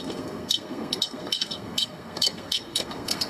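Metal bar spoon clinking against the inside of a glass Kilner jar while tea bags are stirred in hot water. The light, irregular clinks come roughly twice a second.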